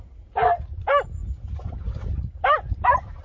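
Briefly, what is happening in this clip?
Podenco Orito Español barking repeatedly from cover in quick runs of two to five sharp barks with short pauses between runs: the hunting bark a podenco gives while working scent in brush.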